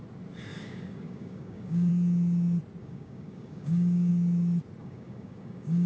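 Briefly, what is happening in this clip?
Mobile phone buzzing with an incoming call.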